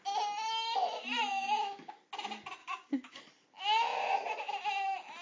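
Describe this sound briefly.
A toddler laughing and squealing in high-pitched, pulsing bouts.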